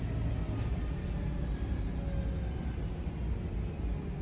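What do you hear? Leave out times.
Interior sound of a VDL SB200 single-deck bus on the move: its rear-mounted diesel engine runs steadily with a note that rises and falls, over road noise and body rattles.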